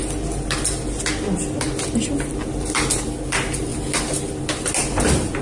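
Scattered light clicks and knocks of small objects being handled on a desk close to the microphone, the loudest about five seconds in, over a steady low hum.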